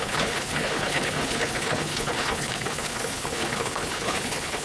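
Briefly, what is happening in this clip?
Steady rain falling on a window pane, a dense patter of drops.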